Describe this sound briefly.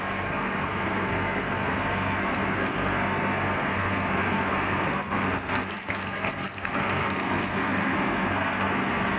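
Hot oil sizzling steadily as snack pellets deep-fry and puff up in a wire basket, over a steady low hum.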